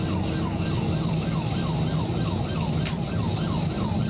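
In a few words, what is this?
police siren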